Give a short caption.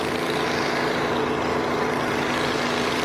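Twin six-cylinder Detroit Diesel 71-series two-stroke diesel engines of an 18-ton Chamberlain tractor running steadily under load while pulling a wide seeder.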